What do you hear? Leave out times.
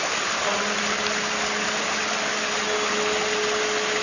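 Waterfall pouring into a rocky pool: a steady rush of water that grows gradually louder.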